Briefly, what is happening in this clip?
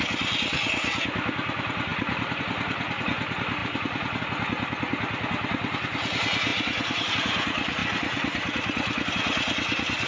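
Engine-driven circular saw bench running steadily with a dense, even engine beat, its blade cutting lengthwise through jackfruit timber. A higher cutting noise comes and goes in several stretches as the wood is fed through.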